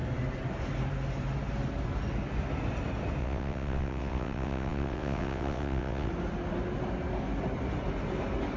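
Vintage 1930s New York subway train pulling out and running past the platform: a loud, steady rumble of wheels on rail, with a faint motor hum underneath.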